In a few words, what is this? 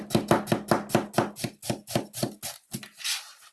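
cabbage shredding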